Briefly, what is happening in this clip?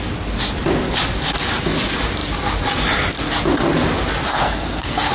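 A mastiff close by, making an irregular run of soft scuffs and clicks.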